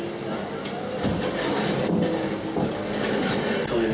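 Microwave-oven transformer with capacitor ballast humming steadily as it powers a series string of three high-pressure sodium lamps that are still warming up. A few knocks sound over the hum, the loudest and sharpest about two seconds in.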